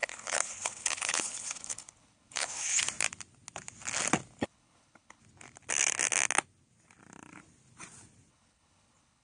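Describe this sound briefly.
Plastic takeout bag crinkling and rustling in irregular bursts as it is handled around a styrofoam food box.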